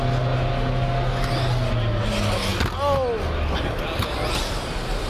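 Electric RC car whine over the steady din of a busy exhibition hall; about two and a half seconds in, the whine drops steeply in pitch. A few short knocks come through as well.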